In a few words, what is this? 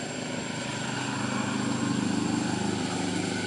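engine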